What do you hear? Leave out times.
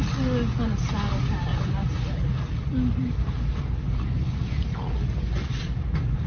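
A steady low rumble throughout, with a faint, soft voice murmuring now and then.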